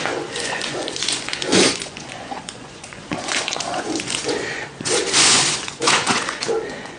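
Plastic bags and paper from an opened parcel rustling and crinkling in irregular short bursts.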